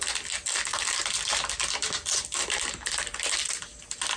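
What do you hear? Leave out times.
A small foil candy wrapper crinkling as it is peeled open by hand.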